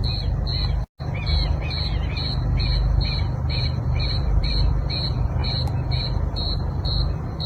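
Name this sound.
cricket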